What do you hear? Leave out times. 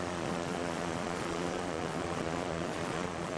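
Montreal Metro MR-73 rubber-tyred subway car running through a tunnel, heard from inside the car: a loud, steady rolling roar with a low hum under it.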